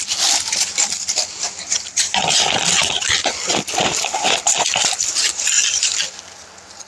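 Crackling, crunching rustles of dry leaves and soil being stepped on, loudest in the middle and stopping about six seconds in.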